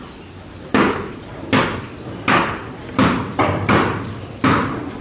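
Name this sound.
footsteps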